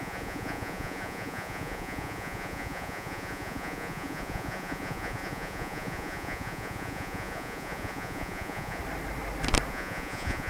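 Steady low background hum and hiss, with one sharp click about nine seconds in.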